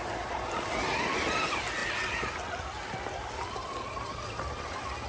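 A 1/10-scale RC rock crawler's small electric motor and gearbox whining as it climbs, the pitch wavering up and down with the throttle. The whine is louder about a half to one and a half seconds in, mixed with loose rock and dirt scrabbling under the tyres.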